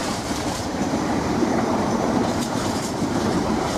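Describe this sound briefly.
Container flat wagons of a freight train rolling past, steel wheels rumbling and clacking over the rails in a steady, loud run as the last wagons go by.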